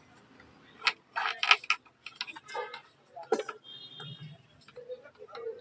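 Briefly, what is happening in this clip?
Irregular light clicks and taps of plastic as the control-panel board is pressed and fitted into an induction cooktop's casing.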